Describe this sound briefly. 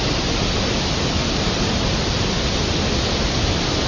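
River water rushing over rocky rapids and small cascades: a steady, unbroken roar of whitewater.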